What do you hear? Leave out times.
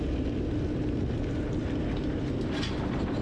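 Takeuchi TB2150 excavator running steadily while loading dirt, a constant engine drone with a steady hum, broken by a few short clanks and rattles.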